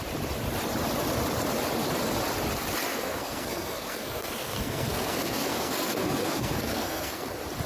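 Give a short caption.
Sea waves breaking and washing over shoreline rocks, with wind buffeting the microphone in uneven low rumbles.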